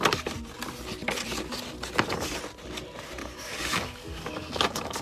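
Paper being handled and pulled open by hand: a string of short crinkles, rustles and tearing rips.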